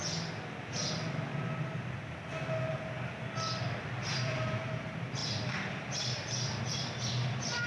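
A steady low hum with short, high chirps of small birds scattered through it, coming more often near the end.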